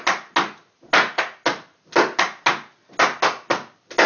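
Metal taps on dance shoes striking a hard floor in flatfooting steps: sharp taps in even groups of three, about one group a second, each with a short ring, the rhythm of three-sound walking steps.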